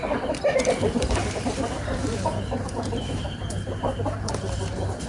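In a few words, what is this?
chicken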